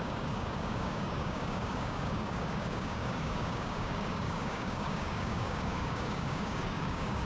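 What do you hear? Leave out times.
Fast mountain creek rushing over rocks in whitewater: a loud, steady rush of water.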